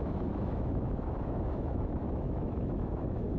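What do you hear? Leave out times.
A vehicle's engine running steadily under heavy wind noise on the microphone, with a constant low hum.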